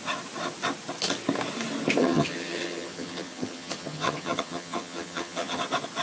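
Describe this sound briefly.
Black felt-tip marker scratching faintly on a small card in many short, quick sketching strokes, with a few sharper taps.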